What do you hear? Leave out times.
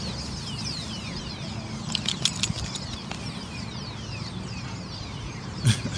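Labrador puppy pawing and splashing in a shallow mud puddle.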